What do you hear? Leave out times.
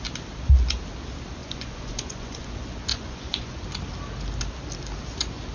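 A kitten crunching dry kibble: faint, irregular crunches and clicks throughout.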